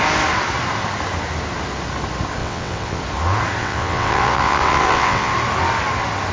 Lough gur, Co. Limerick, Ireland - Wedge tomb
This type of tomb is from the late Neolithic to Early Bronze Age, 2500 - 2000 BCE. Today, there was an awful lot of noise from a strimmer in the nearby garden. You can hear the crows protest against the motor noise.